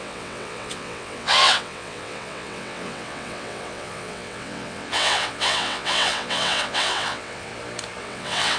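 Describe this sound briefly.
Cordless screwdriver and its flexible shaft extension being handled.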